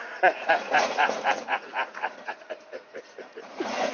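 A man laughing heartily, a quick run of "ha-ha" pulses about five a second that fades away near the end.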